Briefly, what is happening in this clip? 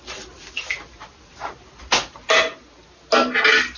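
Shaving brush working lather onto a bearded face: a steady scratchy swishing of bristles against skin and stubble.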